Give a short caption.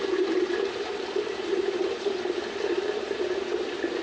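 Water running from a tap into a stainless steel jug, a steady rushing splash as the jug fills.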